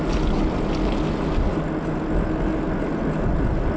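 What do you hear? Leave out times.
Riding noise from an electric bike.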